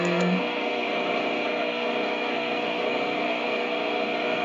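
Steady electrical mains hum with hiss, the background noise of the recording microphone, with a brief held low voice sound fading out in the first half second.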